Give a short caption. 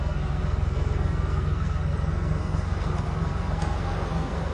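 Tractor engine running steadily with a low drone.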